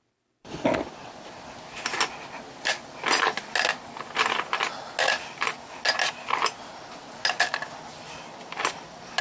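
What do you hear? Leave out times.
Scrap copper pipe fittings (elbows and couplings) dropped one by one onto a stainless-steel scale platform, clinking sharply against the steel and each other.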